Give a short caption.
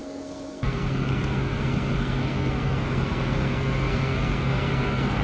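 Jet engines of the Lockheed L-1011 TriStar carrier aircraft running steadily: a loud, even rush with a low hum.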